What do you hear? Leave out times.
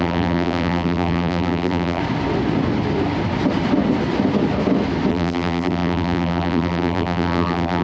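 Steady running noise heard inside a 12-series passenger coach at speed: wheels rumbling on the track under the constant drone of the Suhafu 12's underfloor diesel generator engine.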